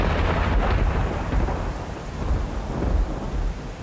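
Thunder rumbling over steady rain, fading away slowly.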